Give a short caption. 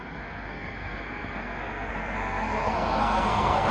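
Propeller aircraft flying past overhead.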